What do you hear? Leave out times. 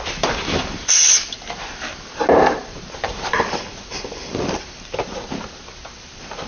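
Plywood drawers and drawer parts being handled: a string of separate wooden knocks, rubs and sliding sounds.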